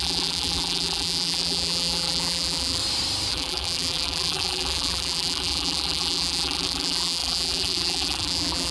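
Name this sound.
air leak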